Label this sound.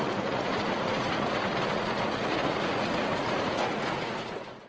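corn shredder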